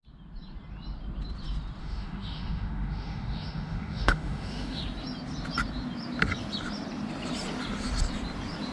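Small songbirds chirping again and again over a steady low outdoor background, with a few sharp clicks in the middle; a man's voice begins right at the end.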